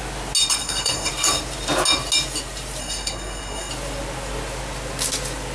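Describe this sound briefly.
A young crow's beak striking its food dish as it feeds.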